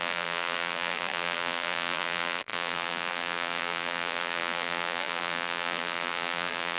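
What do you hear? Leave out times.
Small waterfall of three thin streams splashing into a shallow, rocky pool.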